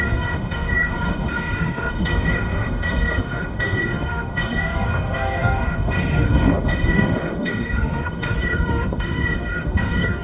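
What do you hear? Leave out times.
Freight locomotive horn on an approaching CPKC train (lead unit a GE AC44CW) blowing the grade-crossing pattern.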